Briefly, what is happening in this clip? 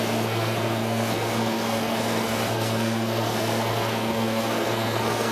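SEPTA Silverliner electric commuter railcar standing at a platform, its onboard equipment giving a steady low hum.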